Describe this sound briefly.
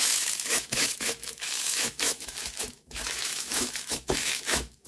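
Bingsu bead slime squeezed, pressed and folded by hand: dense crunching and crackling from the beads, coming in louder stretches as the slime is worked.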